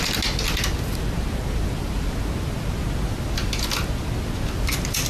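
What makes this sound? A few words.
computer keyboard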